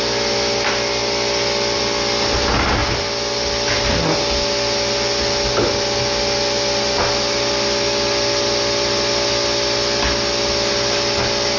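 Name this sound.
paint sprayer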